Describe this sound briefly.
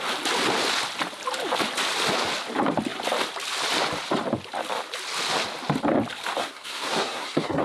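Water splashing and sloshing in irregular surges, with many short splashes.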